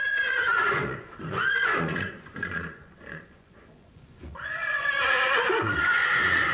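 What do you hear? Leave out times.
Horse whinnying: a long, wavering neigh, a short one.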